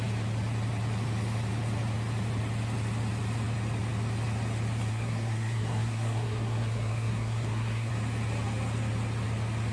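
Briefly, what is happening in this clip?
Steady low drone of a platform supply vessel's diesel engines, heard from on board while under way.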